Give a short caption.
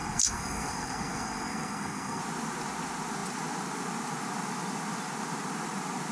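Sparks from an MSD ignition box snapping across the gap of a spark tester on the coil wire.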